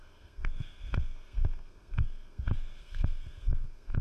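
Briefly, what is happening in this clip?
Footsteps of someone walking briskly on a dirt and gravel track, heard close up through a body-worn action camera.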